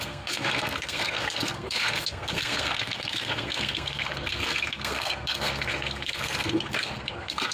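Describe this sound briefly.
Mussel, crab and shrimp shells clattering and scraping against a metal wok and each other as a ladle stirs and tosses them, with the cooking juices hissing underneath.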